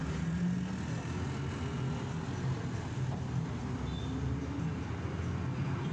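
Bus engine running with road and tyre noise, heard from inside the moving bus as a steady low drone.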